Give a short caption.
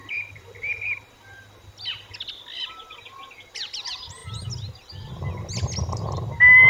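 Small woodland birds chirping and singing throughout.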